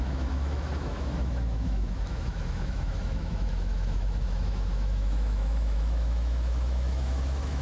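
Truck engine running with a steady deep drone, heard from inside the cab while driving. A thin high whistle joins about five seconds in.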